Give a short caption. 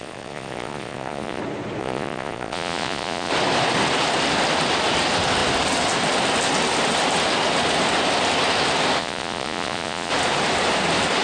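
Thunderstorm.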